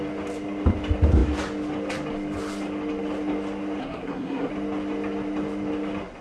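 A steady electrical hum that cuts off near the end, with scattered knocks, taps and a few low thumps of things being handled on a kitchen counter.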